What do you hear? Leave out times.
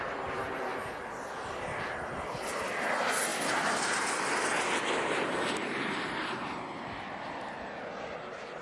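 Turbine engine of a radio-controlled Fly Eagle F-14 Tomcat model jet (a JetCat turbine) running in flight as the plane passes overhead.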